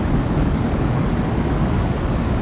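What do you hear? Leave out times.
Steady rush of a waterfall, an even wash of falling water.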